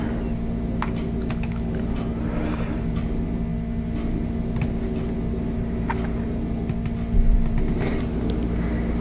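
Scattered clicks of a computer mouse and laptop keys being typed, over a steady low hum, with a brief louder rustle about seven seconds in.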